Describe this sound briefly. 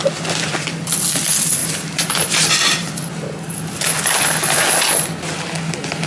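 Handbags being handled and items moved between them: rustling and clicking of a geometric bag's hard triangular panels and a leather shoulder bag, in several short bursts over a faint steady hum.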